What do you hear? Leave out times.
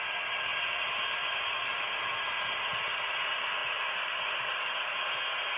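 Steady static hiss, thin and muffled like an open radio channel, with no distinct sound from the model trains.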